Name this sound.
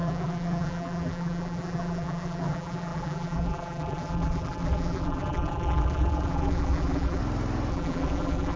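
lawn mower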